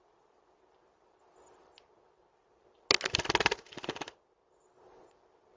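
European robin clattering against a bird-table camera as it attacks its own reflection in the lens: a rapid run of taps and wing flutter lasting about a second, a little past halfway. A thin high whistle, ending in a quick drop, sounds once before it and once after.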